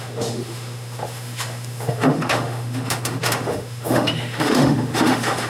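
A run of knocks, clicks and rattles, like a drawer or door being handled, starting about two seconds in and loudest near the end, over a steady low hum.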